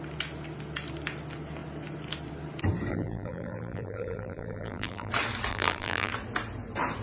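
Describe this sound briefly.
Kitchen handling sounds: scattered clicks and knocks over a steady machine hum.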